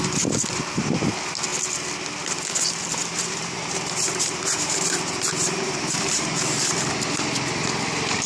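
Paper crackling and rustling in many quick irregular ticks as a kitten walks across a large sheet of drawing paper, with two low thumps about half a second and a second in, over a faint steady hum.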